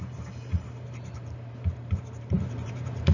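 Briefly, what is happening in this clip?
Stylus writing on a tablet: scattered light taps and scrapes as words are handwritten.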